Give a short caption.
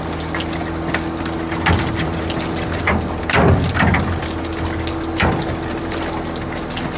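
Meltwater dripping from the roof eaves, scattered drops ticking irregularly.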